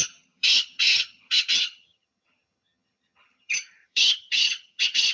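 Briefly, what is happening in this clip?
Caged male black francolins calling.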